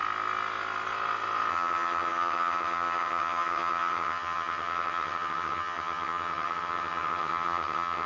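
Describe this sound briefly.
Genuine Buddy 125 scooter's single-cylinder four-stroke engine under way.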